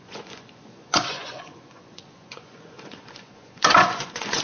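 Kitchen knife and cutting board clacking, with light clicks and one sharp clack about a second in, as chopped garlic is scraped up. Near the end, a louder rustle of the plastic marinade bag being handled.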